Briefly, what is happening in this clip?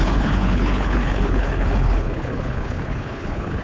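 Diesel engines of demolition machinery and heavy vehicles running.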